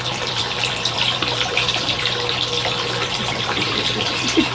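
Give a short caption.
Water pouring and splashing steadily into a shallow koi pond, over a low steady hum.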